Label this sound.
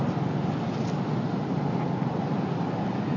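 ambient noise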